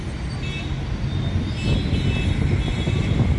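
Road traffic and the rumble of the moving double-decker bus, heard from its open top deck. Short, high, steady tones sound about half a second in and again for about a second and a half from around one and a half seconds in.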